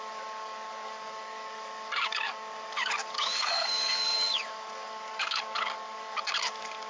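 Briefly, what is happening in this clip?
A small knife slicing through the stitching and fabric of a mink vest's lining in short scratchy strokes, about six of them, over a steady background hum.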